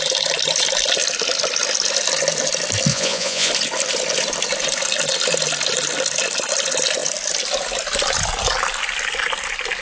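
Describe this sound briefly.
Water trickling steadily into a small garden pond, with a few short knocks against the camera.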